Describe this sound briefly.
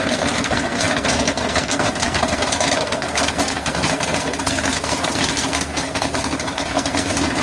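Cretors 60 oz gas popcorn machine running with a steady mechanical hum, scattered with light pops and crackles as its tipped kettle dumps a freshly popped batch.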